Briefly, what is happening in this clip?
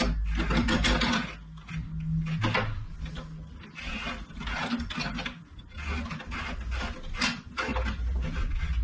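Hand handling on the upper blade guide of a Makita LB1200F bandsaw: the guide-post knob being turned and the post shifted, giving scattered clicks, knocks and rubs of metal and plastic parts.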